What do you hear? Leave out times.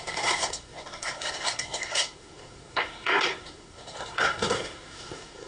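Metal spork and sierra cup with its lid being handled.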